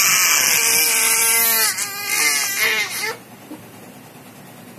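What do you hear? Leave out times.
Baby girl screaming in anger: two long, loud, high-pitched screams.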